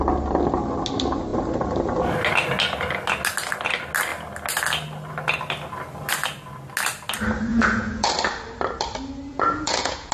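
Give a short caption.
Many glass marbles rolling down wavy grooved wooden tracks.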